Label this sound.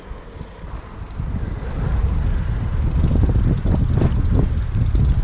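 wind noise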